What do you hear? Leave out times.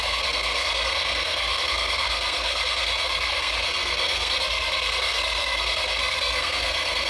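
SB-7 spirit box sweeping rapidly through radio stations, giving a steady hiss of radio static with a fast, choppy flutter under it.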